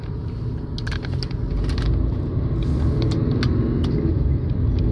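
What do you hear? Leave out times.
Car cabin noise while driving: a steady rumble of engine and tyres on the road.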